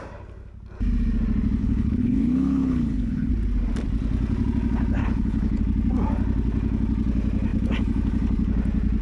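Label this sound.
motorcycle engine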